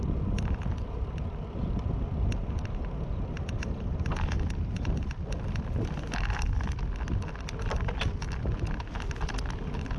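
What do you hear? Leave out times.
Wind rumbling on a handlebar-mounted camera's microphone as a road bike rolls along pavement, with steady tyre noise and frequent small clicks and knocks from the ride.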